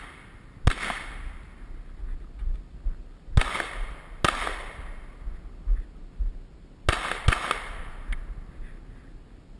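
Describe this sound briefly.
Pistol shots.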